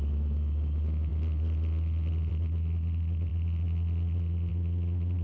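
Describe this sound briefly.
Ligier race car's Honda engine running.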